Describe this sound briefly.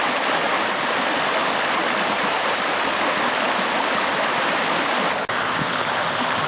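Flash-flood water rushing: runoff pouring in waterfalls down red sandstone ledges, and muddy water churning over slickrock and through a swollen creek.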